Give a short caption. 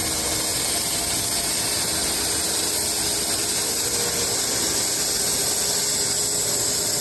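Wood-Mizer LX250 portable band sawmill running steadily as its saw head travels along stacked horse chestnut cants.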